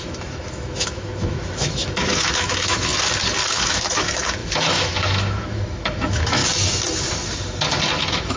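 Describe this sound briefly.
Steel bolts, nuts and washers clinking and rattling as they are picked from a tray and pushed through the bolt holes along the flanges of moulded panels. The clicks come in irregular clusters.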